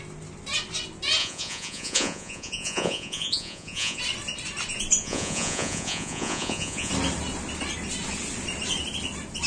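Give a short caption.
Small cage birds, canaries and goldfinches, flying about a flight room: repeated fluttering of wings as they take off and land, mixed with short high chirps and twitters.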